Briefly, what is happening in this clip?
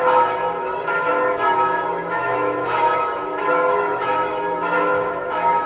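Church bells of Notre-Dame-de-la-Croix in Paris pealing for Sunday mass.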